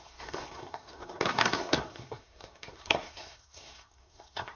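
Soft rustling and crinkling handling noise in a few short spells, the longest about one and a half seconds in, with a sharper one a little after three seconds.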